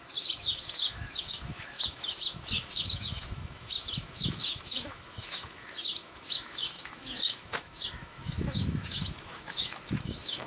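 Small birds chirping rapidly and continuously, about three short calls a second, stopping suddenly near the end. Underneath are soft low slaps and squelches of hands working wet mud mixed with straw.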